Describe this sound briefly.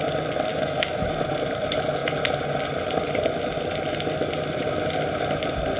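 Sightseeing boat's engine heard underwater, a steady unbroken drone.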